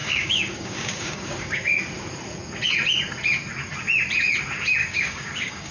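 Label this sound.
bird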